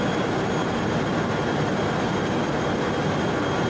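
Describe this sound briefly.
3200 mm copy-paper machine running at its wet end: a loud, steady mechanical roar with several thin, steady high whines over it.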